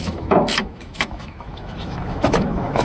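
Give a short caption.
Hand wrench working the bolts of a tractor's engine side panel: irregular metal clicks and clanks of the tool and loosened hardware.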